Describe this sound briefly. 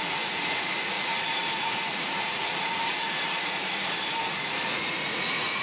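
Westinghouse jet engine mounted in a school bus, running.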